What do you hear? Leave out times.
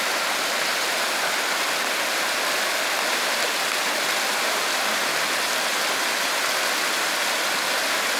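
Salmon stream rushing over rocks: a steady, loud rush of whitewater.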